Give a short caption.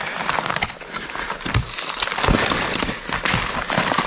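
Black Diamond ice tools and crampon front points striking the ice of a frozen waterfall.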